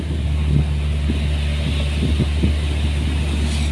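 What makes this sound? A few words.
engine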